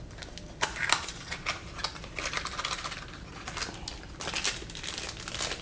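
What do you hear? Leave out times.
A clear plastic parts baggie and a small cardboard box are handled as a small drone motor is unpacked.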